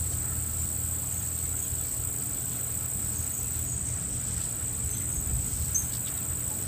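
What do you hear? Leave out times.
Insects trilling steadily at a high pitch in garden vegetation.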